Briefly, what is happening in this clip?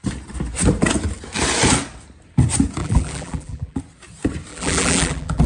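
Cardboard box flaps being pulled open and a hand rustling through plastic-wrapped packages inside, in three bursts of scraping and crinkling.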